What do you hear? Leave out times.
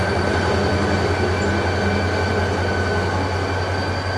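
A train running by close at hand: a steady low rumble under a high whine made of several tones.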